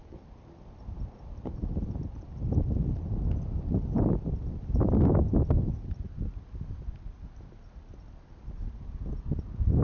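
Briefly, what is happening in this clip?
Footsteps on the wooden boardwalk planks while walking, with gusts of low rumbling wind on the microphone that rise and fall several times.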